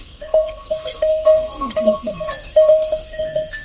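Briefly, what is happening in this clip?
Livestock calling.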